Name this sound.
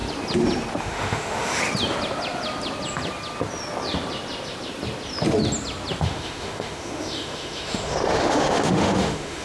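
birds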